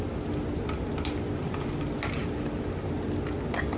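Cat rubbing its face against a wall-mounted self-grooming brush: scattered small clicks and scrapes from the plastic bristles and mount, a few in all, over a steady low room hum.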